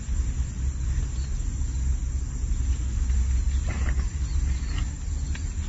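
Insects droning steadily at a high, even pitch, over a low rumble, with one faint short sound about four seconds in.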